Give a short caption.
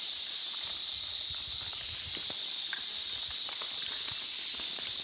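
Steady high-pitched drone of a forest insect chorus, with scattered faint knocks.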